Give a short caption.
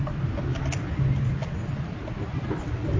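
Ratchet on a long extension and 14 mm deep socket working a spark plug out of its well, with scattered, irregular metallic clicks.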